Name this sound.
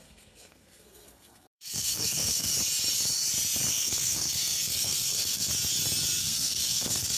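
angle grinder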